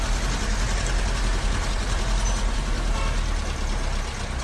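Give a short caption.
Car driving on a paved road, heard from inside the cabin.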